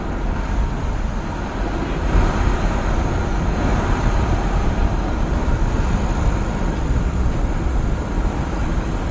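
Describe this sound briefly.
A vehicle driving over a grassy field track.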